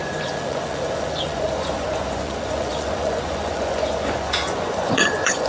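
Steady rain falling, and near the end a Turkish tea glass set down on its metal saucer, clinking about four times with a short ring.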